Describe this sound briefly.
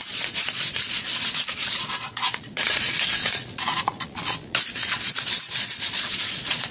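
Fine-grit sandpaper rubbed quickly back and forth by hand over an aluminum GI rifle magazine body, a scratchy rasping in rapid strokes.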